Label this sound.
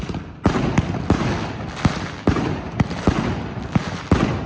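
firework cake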